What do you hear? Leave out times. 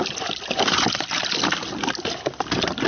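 Water running and splashing in a plastic basket as a hand sloshes and rinses thick mud out of it, with many irregular small splashes.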